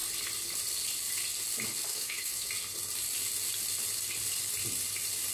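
Food frying in hot oil in a pan, a steady sizzle with faint crackles.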